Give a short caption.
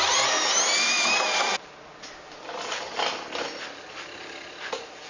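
Steel brackets and hand tools being worked while fitting parts to a vehicle body.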